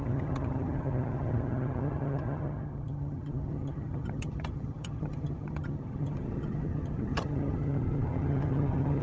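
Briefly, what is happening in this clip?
Inside the cabin of a moving 1991 Chevrolet Caprice Classic: its 305 V8 runs under road noise.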